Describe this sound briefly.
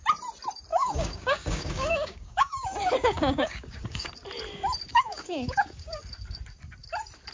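Dogs yipping and growling as they play tug-of-war over a rope toy.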